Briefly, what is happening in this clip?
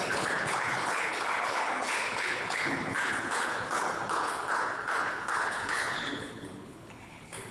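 Table tennis ball striking bats and the table: sharp clicks, some with a short high ping.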